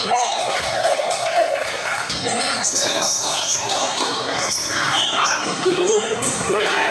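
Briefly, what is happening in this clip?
Live sound of a basketball game in a large gym: the ball bouncing on the hardwood court, with players' voices and shouts. The hall makes it all echo.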